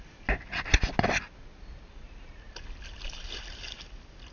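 Striped bass thrashing and splashing at the surface as it is released beside a kayak. A quick run of sharp slaps and splashes comes about half a second in, the loudest near one second, then softer splashing spray around three to four seconds in as the fish swims off.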